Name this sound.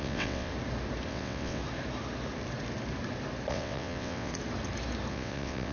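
water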